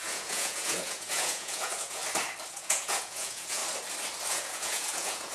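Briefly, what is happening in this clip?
Plastic food packaging rustling and crinkling in the hands, with many small crackles over a steady rustle.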